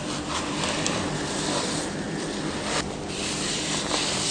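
Ground rock salt being sprinkled and rubbed by a gloved hand over a slab of raw beef on a plastic tray: soft, irregular rustling and scraping, over a low steady hum.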